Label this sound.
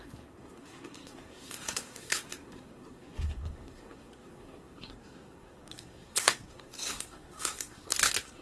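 eating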